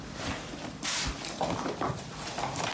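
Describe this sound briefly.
Hand ironing on an ironing board: short rustling hisses of fabric being handled and pulled straight.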